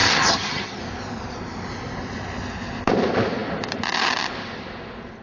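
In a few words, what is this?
firework rocket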